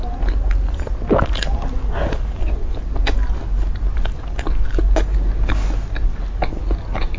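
Close-miked eating of pork floss bread: biting and chewing with irregular wet mouth clicks and smacks.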